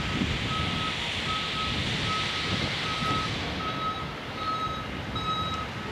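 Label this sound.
backup alarm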